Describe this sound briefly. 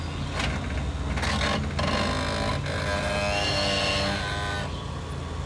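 Lifted Jeep Wrangler's engine running low and steady as it crawls over rock and a log.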